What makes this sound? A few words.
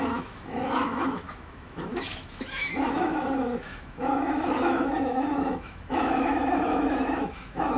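dog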